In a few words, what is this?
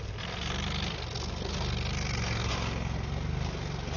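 UTV engine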